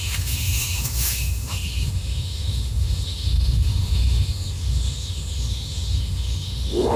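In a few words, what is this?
outdoor ambience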